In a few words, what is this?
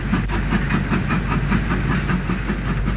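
steam locomotive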